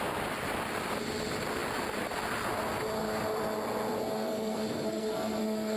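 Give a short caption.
Bambucopter Bluebird tricopter's electric motors and propellers whirring in flight, heard from the onboard camera.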